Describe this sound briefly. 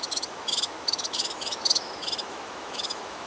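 Insects chirping in short, irregular bursts of high, scratchy pulses, over a steady background hiss.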